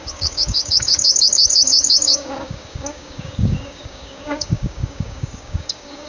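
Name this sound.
palm warbler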